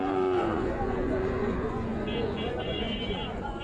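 A Sahiwal bull calf bawls once, a call of about a second right at the start. Crowd talk carries on underneath.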